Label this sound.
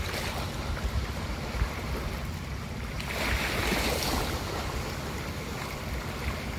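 waves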